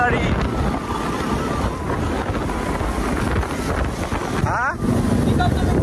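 Wind buffeting the microphone over the low rumble of motorcycle engines, recorded while riding in a group of motorcycles. A brief rising pitched sweep comes a little before the end.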